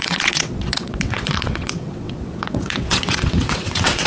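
Crinkling of a plastic candy wrapper being handled, densest and loudest in the first second, then lighter scattered crackles and a second spell of rustling near the end as hands move through the box's shredded paper filler.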